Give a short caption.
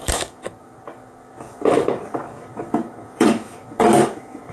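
Irregular clicks and knocks of plastic skincare bottles and containers being taken from a small mini fridge and set down on a stone countertop, with the fridge's door handled. The knocks come one or two at a time, with short quiet gaps between them.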